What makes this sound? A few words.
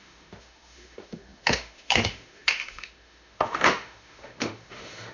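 card stands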